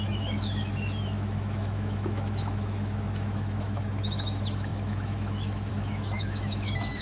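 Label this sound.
microwave oven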